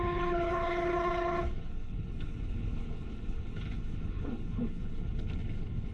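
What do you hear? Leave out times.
Running noise of a ČD class 840 RegioSpider diesel railcar heard at its bogie: a steady low rumble of wheels on rail.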